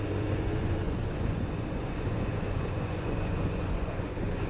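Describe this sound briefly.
Kawasaki Ninja ZX-7R's inline-four engine running steadily under way, heard from the riding position over a constant rushing noise.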